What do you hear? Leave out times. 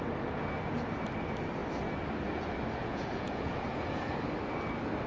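Steady outdoor city noise, a dense rumble and hiss.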